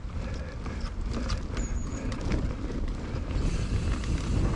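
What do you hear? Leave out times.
Mountain bike ridden along a dirt trail toward a jump: wind rushing over the microphone, growing louder as the bike picks up speed, with scattered clicks and rattles from the bike over bumps.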